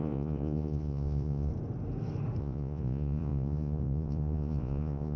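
Steady road and engine rumble of a car cruising on a highway, heard from a dashcam inside the car, with some wind noise. It cuts off abruptly near the end.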